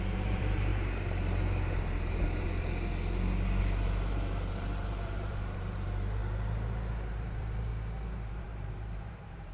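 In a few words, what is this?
vehicle engine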